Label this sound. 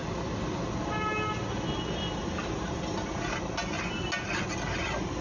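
spatula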